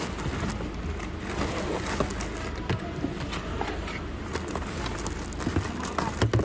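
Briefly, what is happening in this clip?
Shopping bags and plastic-wrapped boxes being shoved and packed into a car's cargo area: rustling with a few knocks.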